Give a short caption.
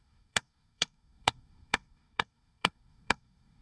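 Hammer driving a wooden stake into the ground.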